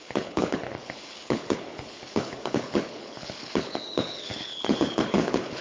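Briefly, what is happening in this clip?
Fireworks going off in rapid, irregular volleys of sharp bangs and crackles.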